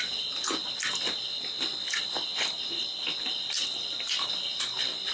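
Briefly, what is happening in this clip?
Close-up wet chewing and lip smacking as pork is eaten by hand.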